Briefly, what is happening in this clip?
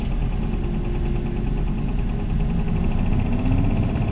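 Isuzu 2DG-LV290N3 city bus's diesel engine, heard from inside the bus. It runs steadily.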